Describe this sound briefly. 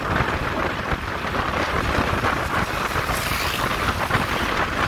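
Wind rushing over the microphone of a moving motorcycle, with road and engine noise under it, steady throughout.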